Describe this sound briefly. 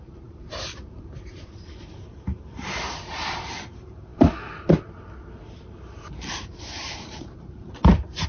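A cardboard gift box being handled, set down and opened with gloved hands.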